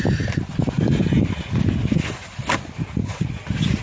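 Irregular rustling and handling noise close to the microphone, with one sharp click about two and a half seconds in.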